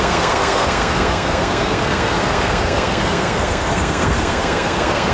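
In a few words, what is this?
rushing noise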